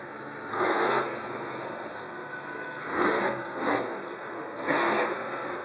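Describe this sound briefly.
El Toro Loco monster truck's supercharged V8 engine revving in about six sharp throttle surges over a steady running note as the truck drives across the arena floor.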